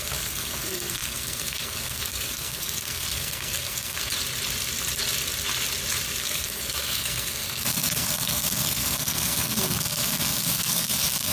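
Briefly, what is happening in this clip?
Lamb chops frying in hot oil in a frying pan.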